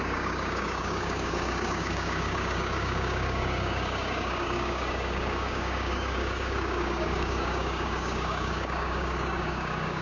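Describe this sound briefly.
Farm tractor's diesel engine running steadily at a constant idle-like speed.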